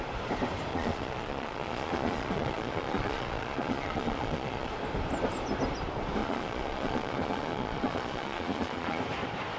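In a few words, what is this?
freight train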